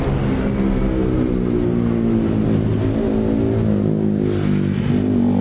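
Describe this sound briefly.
City road traffic: a steady rumble of vehicles.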